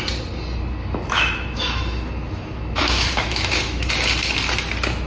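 A clear plastic bag of water-meter fittings being handled, crinkling in several short bursts over a low steady hum.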